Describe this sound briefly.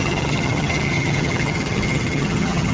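A steady stream of motorcycles riding past, a mix of V-twin cruisers and sport bikes, their engines blending into one continuous, even run of engine noise.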